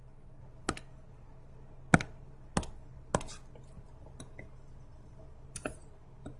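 A stylus tapping and writing on a tablet screen gives about five sharp, separate clicks with a few fainter ticks near the end. A faint steady low hum runs underneath.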